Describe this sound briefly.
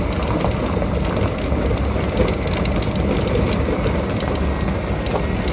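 Open golf-cart-style shuttle driving over stone paving: a steady rumble of running gear and tyres, with many small rattles from the cart's body.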